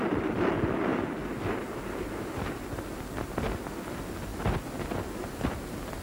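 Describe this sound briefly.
Sea surf.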